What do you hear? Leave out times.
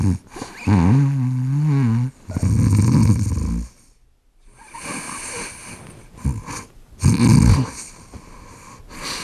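An elderly man snoring in his sleep.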